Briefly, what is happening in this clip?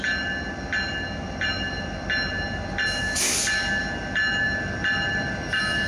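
A locomotive bell rings steadily as Norfolk Southern SD70ACE 1126 and the diesel units behind it roll slowly past, their engines rumbling.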